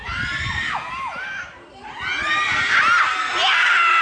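Crowd of young spectators shouting and screaming over a football attack on goal. After a short lull about two seconds in, the shouting rises into loud, high-pitched excited screams.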